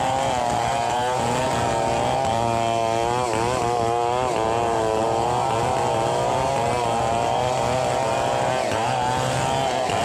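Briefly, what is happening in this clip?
Several large two-stroke chainsaws, among them a Stihl 070, running together under load while ripping logs lengthwise into planks. Their engine pitches overlap and waver up and down as the cuts bite and ease.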